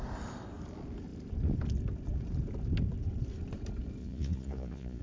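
Wind buffeting the microphone in gusts, a low uneven rumble that grows stronger about a second in, with a few small sharp knocks of handling.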